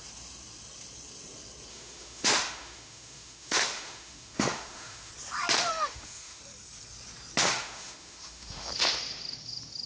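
Fireworks exploding: six sharp bangs, one to two seconds apart, beginning about two seconds in.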